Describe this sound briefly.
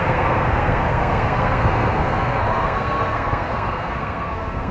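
Rolls-Royce Trent 1000 turbofans of a Boeing 787-8 climbing away after takeoff: a steady jet rumble that slowly fades.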